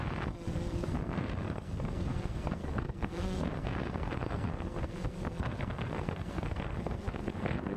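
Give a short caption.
DJI Phantom quadcopter's motors and propellers humming, picked up by the onboard GoPro.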